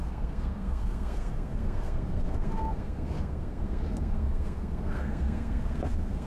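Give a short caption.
Low, steady rumble of wind outdoors, with scattered faint clicks.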